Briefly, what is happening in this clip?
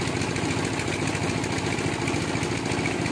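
Large band sawmill running, a loud, steady machine drone that holds unchanged throughout.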